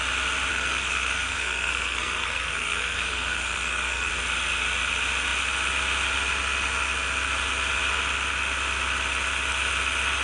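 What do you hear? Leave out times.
Ultralight aircraft engine running steadily in flight, its pitch wavering only slightly, with wind rushing past the open airframe.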